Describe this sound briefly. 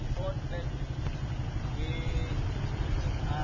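Distant voices of a group of people talking and calling, untranscribed, over a steady low rumble.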